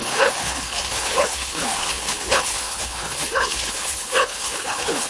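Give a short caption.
Shopping cart rolling along a gravel road, a steady noise of wheels on stones throughout.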